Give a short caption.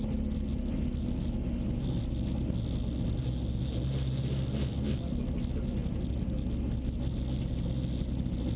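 Rally car's engine idling steadily, heard from inside the cabin as an even low hum.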